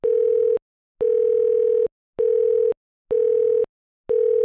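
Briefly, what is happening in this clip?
A smartphone's outgoing call tone.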